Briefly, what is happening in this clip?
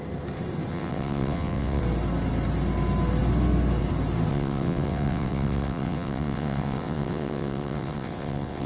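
Interior ride noise of a LiAZ-5292.65 city bus under way.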